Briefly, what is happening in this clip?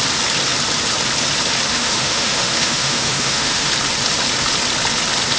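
Small waterfall falling over a sandstone ledge and splashing steadily onto the rock below, a dense, even hiss of water.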